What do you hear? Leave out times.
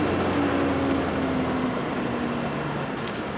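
Road noise inside a moving vehicle.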